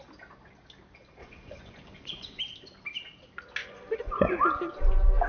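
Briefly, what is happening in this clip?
Short, high chirps that sweep in pitch, coming in small clusters of two or three.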